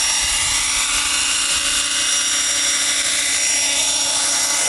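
Electric Thunder Tiger Innovator MD-530 model helicopter: a steady high whine of its motor and spinning rotor as it hovers low and sets down on the pad.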